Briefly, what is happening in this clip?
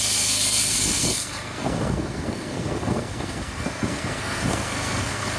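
Quad bike engine running steadily while towing a chain harrow across dry, dusty soil.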